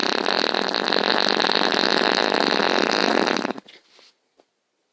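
A loud, harsh rasping buzz made of rapid pulses, which cuts off abruptly about four seconds in.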